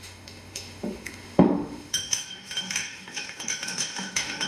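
A knock about one and a half seconds in, then a bar spoon stirring ice cubes in a highball glass: a quick run of clinks with the glass ringing.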